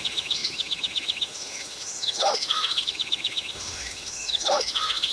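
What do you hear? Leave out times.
Birds calling: a fast, high trill.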